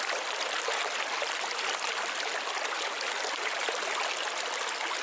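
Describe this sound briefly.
Shallow stream running over a rocky bed, a steady rush of water with fine splashing and trickling from small riffles.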